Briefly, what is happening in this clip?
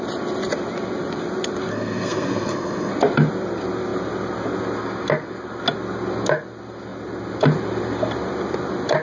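About seven sharp clicks and knocks at uneven intervals.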